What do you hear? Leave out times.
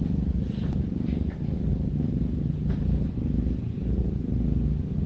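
Cat purring steadily while being stroked.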